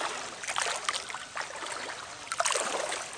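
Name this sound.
water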